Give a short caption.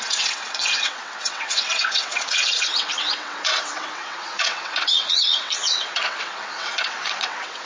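Aluminium mess tin and metal tongs clinking and clattering in short, irregular knocks as food is set in the tin.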